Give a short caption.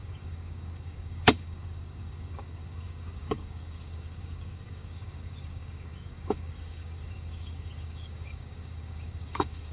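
Plastic hive lid and wooden hive box knocked together as a swarm of honeybees is tapped off the lid into the box.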